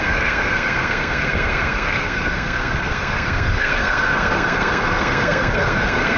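Surf washing around the legs in the shallows, with wind rumbling on the microphone and a faint steady high-pitched whine throughout.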